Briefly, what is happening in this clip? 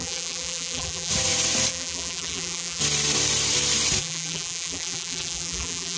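Shredded chicken, sliced hot dog and carrots sizzling steadily as they sauté in butter in a nonstick pan, with a wooden spatula stirring through them.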